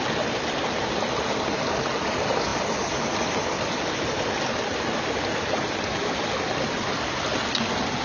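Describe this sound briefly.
River water running steadily over rocks, an even rushing noise, with a few sharp clicks.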